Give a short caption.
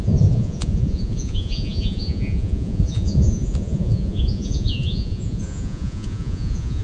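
Birds chirping over a steady low rumble.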